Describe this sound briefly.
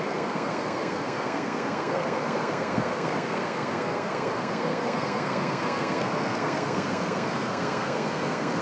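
Sea surf washing in steadily, with wind.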